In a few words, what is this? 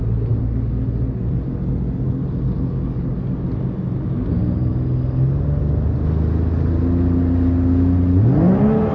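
jet ski engine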